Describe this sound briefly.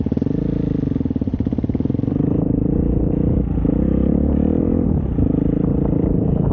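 Dirt bike engine idling steadily.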